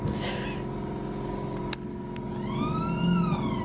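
Small family roller coaster running along its steel track with a steady mechanical hum. About three seconds in, a high squeal rises and then falls.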